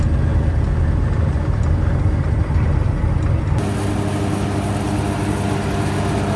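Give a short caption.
Combine harvester running with its threshing drive engaged, a steady engine hum heard from inside the cab.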